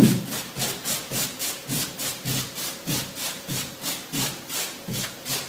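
Paintbrush swishing back and forth across a wall, spreading wet Brushed Suede textured paint in short criss-cross strokes, about three a second. The strokes are faint; the first and loudest comes about half a second in.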